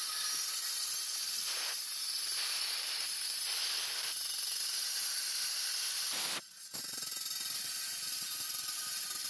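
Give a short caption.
Electric grinding wheel spinning with a steel sickle blade pressed against it: a harsh, high grinding hiss that comes in spells over the motor's steady hum.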